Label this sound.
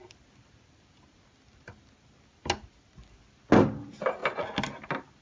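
wire cutters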